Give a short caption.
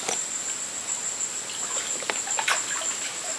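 Water trickling and sloshing around a canoe on a jungle river, with scattered light knocks and clicks. A steady, high-pitched insect buzz runs underneath.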